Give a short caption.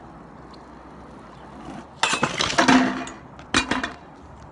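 Crash on a homemade grind rail of metal pipe on wooden blocks: a clattering run of metal impacts with ringing.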